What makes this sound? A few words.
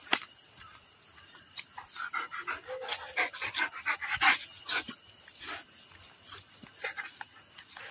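dog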